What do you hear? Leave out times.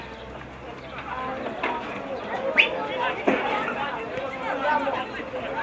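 Voices calling and talking across an outdoor football pitch during play, several people overlapping without clear words.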